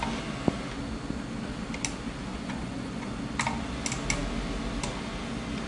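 Computer mouse button clicking, about half a dozen sharp, irregularly spaced clicks over a low steady hum.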